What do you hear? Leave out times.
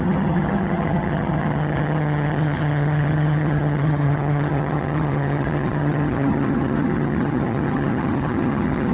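Microlight trike's engine and pusher propeller droning in flight, with heavy wind rush on the microphone.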